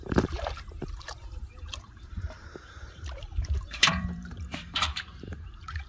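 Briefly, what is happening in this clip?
Shallow water splashing and sloshing as a child wades through it by hand-fishing.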